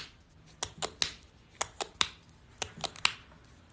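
Fingernails tapping on a phone's touchscreen: a string of about ten sharp, irregular clicks, some in quick pairs.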